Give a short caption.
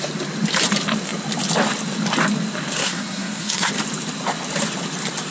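Sounds aboard a small fishing boat: a steady low hum under irregular sharp taps and knocks.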